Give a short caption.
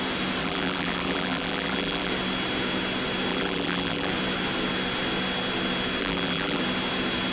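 Cone calorimeter's blower and analyser equipment running: a steady whirring hum with a thin constant high tone, unchanging throughout.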